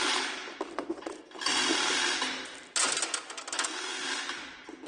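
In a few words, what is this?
chain hoist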